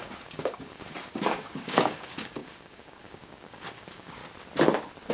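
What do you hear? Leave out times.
Siberian husky's paws pattering and scuffing on carpet as it pounces after a laser dot, in irregular bursts with a few louder ones.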